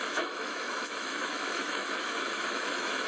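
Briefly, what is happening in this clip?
Steady shortwave static hiss from the speaker of a Sony ICF-F12S portable radio, tuned between stations, with a few faint crackles.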